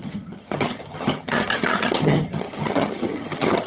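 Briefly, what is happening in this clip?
Hand-held plier stapler driving staples through rolled piñata cardboard.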